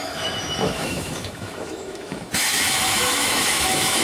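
Keikyu 1500 series electric train: a sudden burst of compressed-air hiss from its pneumatic system about two and a half seconds in, lasting under two seconds and fading, after a quiet stretch in the carriage.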